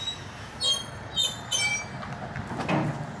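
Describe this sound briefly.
Flatbed lumber delivery truck running during unloading, its reversing alarm beeping steadily in two spells.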